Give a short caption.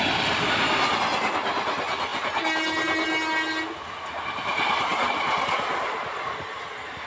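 Indian Railways WAP-4 electric locomotive sounds its horn as it approaches at speed.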